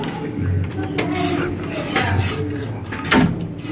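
A few light clinks and knocks, the sharpest about three seconds in.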